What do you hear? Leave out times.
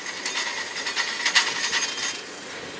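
Freight cars (tank cars and covered hoppers) rolling past close by, their wheels clicking steadily over the rail joints.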